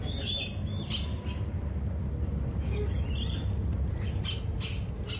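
Rainbow lorikeets screeching: a string of short, shrill calls in quick succession, over a steady low rumble.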